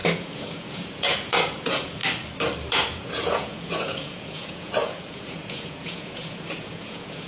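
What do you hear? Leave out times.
Perforated metal spatula stirring and scraping pieces of chicken fry around a frying pan, with irregular clinks and scrapes against the pan over a steady sizzle of the frying masala. This is the final mix that works in the freshly added coriander powder.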